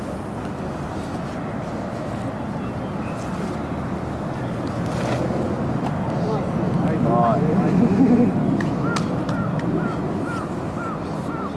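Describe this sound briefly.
Outdoor ambience of people talking in the background.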